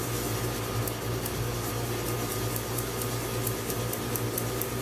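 Steady low electrical hum with a thin high whine over it, and faint, quick scratchy strokes of a blending brush working dye ink into paper, about three or four a second.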